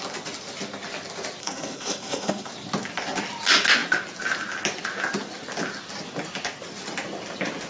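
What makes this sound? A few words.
cat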